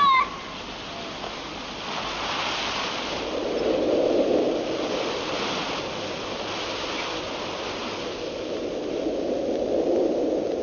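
A rushing noise that swells and fades in slow waves, loudest about four seconds in and again near the end; a cat meows briefly right at the start.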